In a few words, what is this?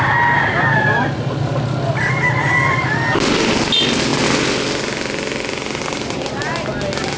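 rooster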